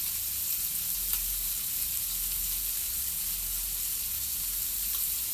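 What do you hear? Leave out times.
Two thick chuck steaks sizzling steadily on a heavy griddle over a charcoal kettle grill. The griddle has cooled to about 215 degrees under the fat, thick meat.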